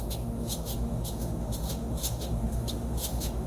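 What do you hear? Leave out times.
A steady low hum, with a rapid, irregular run of faint high clicks and crackles over it.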